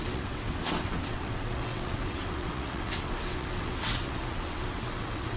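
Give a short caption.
Shop room tone: a steady low machine hum with a few sharp knocks.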